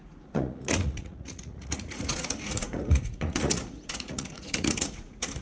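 Irregular clicks and light knocks of steel cable being worked into small metal pulleys and a cable clamp on a metal bracket, beginning about half a second in after a near-quiet start.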